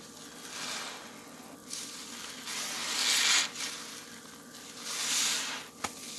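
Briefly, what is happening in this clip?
Wet, sudsy sponges soaked in pine cleaner being squeezed: three squishing squeezes.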